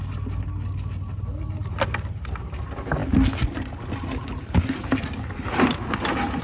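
Scattered knocks, taps and scrapes from handling: a serrated metal blade working the dirt and stones and a plastic bucket knocking against rocks, the loudest knock about three and a half seconds in.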